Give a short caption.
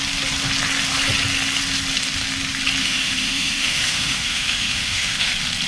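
Seasoned fish fillets frying in oil in a stainless steel pan: a steady sizzle that swells and eases, with occasional light knocks and scrapes as a slotted spatula turns them. A steady low hum runs underneath.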